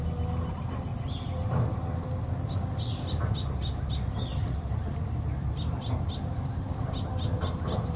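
Steady high-pitched insect buzzing, with several quick runs of four or five short high chirps, over a low rumble.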